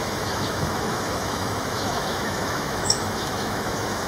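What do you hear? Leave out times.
Short, high bird chirps that slide downward in pitch.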